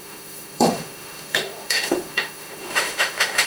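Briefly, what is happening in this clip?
A glass jam jar with a metal screw lid being opened and handled.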